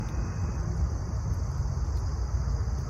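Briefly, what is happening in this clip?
Steady chorus of crickets and other insects, with a low rumble underneath.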